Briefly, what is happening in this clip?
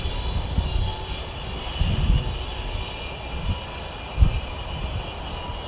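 Wind buffeting the microphone in gusts, with sudden low thumps.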